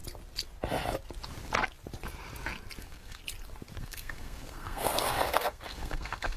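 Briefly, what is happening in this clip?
Close-up eating sounds: wet chewing and smacking of sauce-soaked yuba (tofu skin) and noodles in spicy broth.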